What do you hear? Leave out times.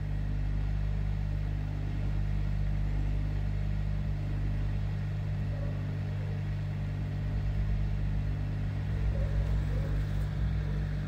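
A steady low hum.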